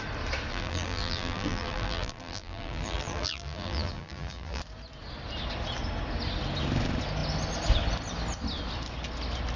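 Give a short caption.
Small songbirds chirping and twittering at a seed feeder, many short calls overlapping, with wing flutters as birds come and go. A steady low rumble of town traffic runs underneath.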